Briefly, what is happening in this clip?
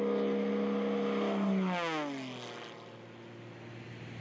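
A propeller airplane's engine making low, fast passes. Each pass is a steady drone that drops sharply in pitch as the plane goes by.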